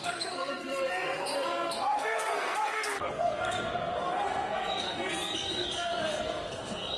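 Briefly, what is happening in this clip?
Game sound from a basketball arena: a ball bouncing on the hardwood and voices echoing in the large hall.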